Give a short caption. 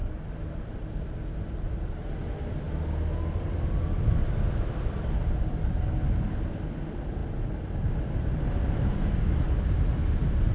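Steady low rumble of a car driving slowly, heard from inside the cabin, with a faint engine or drivetrain tone that slowly rises and falls as the car speeds up and eases off.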